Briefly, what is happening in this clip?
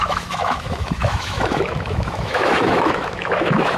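A person wading through shallow muddy water among tall grass.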